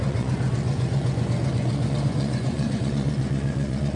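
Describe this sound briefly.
1978 GMC Caballero's 400 small-block V8 idling steadily through dual Magnaflow exhausts while it warms up after a cold start.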